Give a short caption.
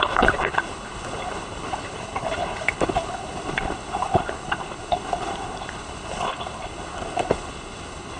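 River water gurgling and splashing around a submerged camera.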